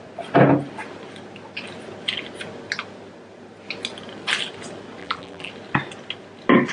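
Close-miked eating sounds from chewing spicy prawns: soft wet chewing and small mouth clicks, with two louder short noises, one just under half a second in and one near the end.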